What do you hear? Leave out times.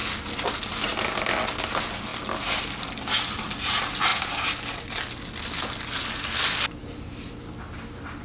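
Unboxing handling noise: a polystyrene foam packing block being pulled open.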